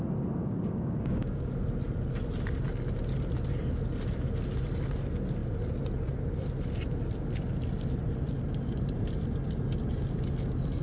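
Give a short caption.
Steady in-flight cabin roar of an Airbus A330-900neo in cruise, engine and airflow noise heard from a window seat over the wing.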